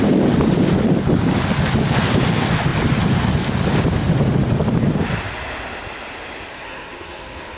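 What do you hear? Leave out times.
Wind buffeting the microphone over the wash of waves aboard a sailboat under way in a fresh breeze.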